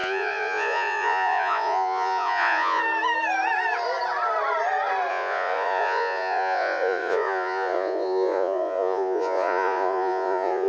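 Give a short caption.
A pack of European gray wolves howling in chorus: many long howls overlap, each voice gliding up and down in pitch and weaving around the others, without a break.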